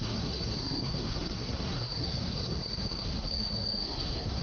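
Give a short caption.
Jet engine of a jet car heard from inside its cabin, running with a loud rumble and a high whine.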